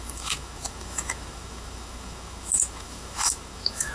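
A few faint, scattered computer keyboard keystrokes: one about half a second in, then two pairs of clicks in the second half and one more just before the end.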